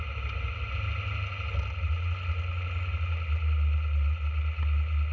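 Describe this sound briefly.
Dragster engine idling, heard from a camera mounted on the car.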